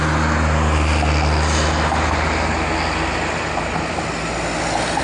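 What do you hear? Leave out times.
Road traffic driving across a bridge: vehicles passing close by with a low engine hum and tyre noise that swell and fade.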